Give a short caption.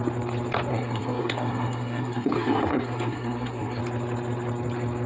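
Eating and food-handling sounds over a steady low hum.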